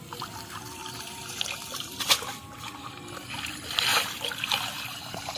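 Water trickling and dripping off a wet cast net as it is lifted from the river, with a few faint splashes.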